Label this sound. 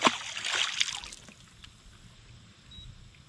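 fish splash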